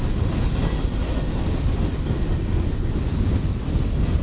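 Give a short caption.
Covered hopper cars of a freight train rolling slowly past, a steady rumble and clatter of steel wheels on the rails.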